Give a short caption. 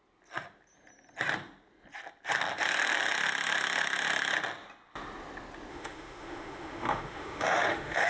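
Power drill driving self-drilling screws through a metal door frame to fix a deadlock's keeper. It runs in short bursts.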